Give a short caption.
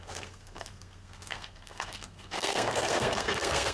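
Hands crinkling and tearing thin material during phone repair work, with many small clicks, coming in long irregular spells.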